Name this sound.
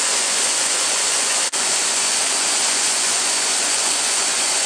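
waterfall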